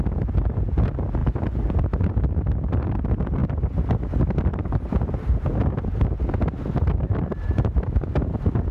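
Loud wind buffeting the microphone at the open window of a moving vehicle, over the low rumble of the vehicle running on the road.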